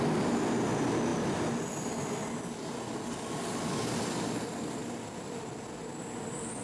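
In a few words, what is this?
train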